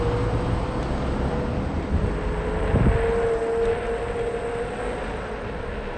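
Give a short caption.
A vehicle moving along a street: a steady motor whine over low road rumble and wind noise.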